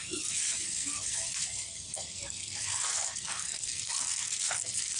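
Thin plastic bag crinkling and rustling in irregular crackly bursts as it is handled.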